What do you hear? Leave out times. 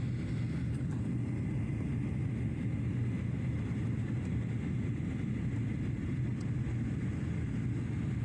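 Cabin noise inside a Boeing 737 jet airliner in flight: the engines and rushing air make a steady low roar with a faint high whine running through it.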